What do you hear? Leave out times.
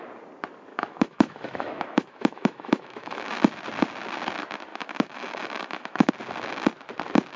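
Aerial fireworks going off: a fast, irregular run of sharp bangs from bursting shells, over a constant hiss.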